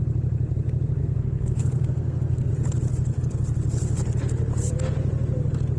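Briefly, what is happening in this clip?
Yamaha MT-07's 689 cc parallel-twin engine idling steadily.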